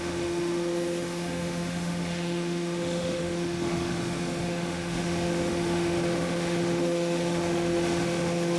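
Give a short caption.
Hydraulic power unit of a scrap metal baler running steadily: an even droning hum with a few held tones.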